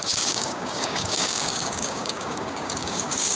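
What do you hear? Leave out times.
Dry leaf litter and twigs rustling and crunching in a few short crackly bursts, as someone moves through the undergrowth searching for morels.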